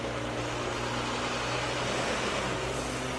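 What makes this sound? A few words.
diesel engine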